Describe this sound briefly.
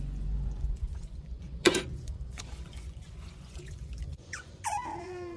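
Liquid poured and sloshed in a metal cooking pot, with scattered clicks of the pot and utensils.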